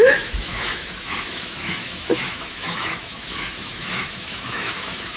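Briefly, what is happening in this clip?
A few short vocal calls rising in pitch.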